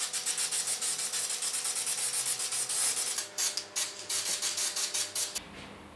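Aerosol can of spray contact adhesive spraying onto a rubber strip: a faint, sputtering hiss in rapid short spurts, about six a second, that stops about five and a half seconds in.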